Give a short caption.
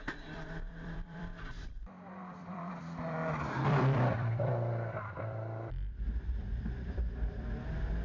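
Subaru Impreza WRX STI Spec C rally car's turbocharged flat-four engine at full race effort, its pitch repeatedly falling and climbing as it lifts and accelerates.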